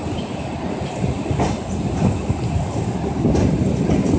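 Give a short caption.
ED4MK electric multiple unit running past at close range: a dense rumble with repeated wheel knocks over the rail joints.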